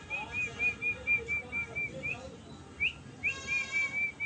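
A person whistling a quick run of short repeated notes, about five or six a second, to call puppies over. After a brief gap come a couple of sharp upward-sliding whistles, then a second quick run.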